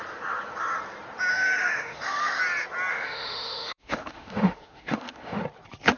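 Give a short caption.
A colony of corvids calling from their nests: a dense run of short, harsh, repeated caws that overlap one another.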